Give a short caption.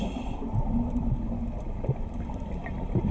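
Scuba diver breathing through a regulator underwater.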